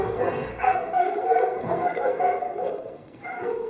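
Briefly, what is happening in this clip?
Dogs barking in shelter kennels, almost without a break.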